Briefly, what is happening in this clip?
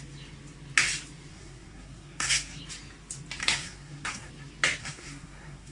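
A dough scraper scraping soft, sticky sourdough up off a wooden worktop, in about a dozen short, quick strokes at irregular intervals, over a steady low hum.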